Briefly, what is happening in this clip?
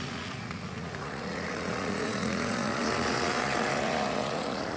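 Several outlaw-class racing lawn mowers running flat out around a dirt oval. Their engine note swells and bends in pitch as the pack passes close.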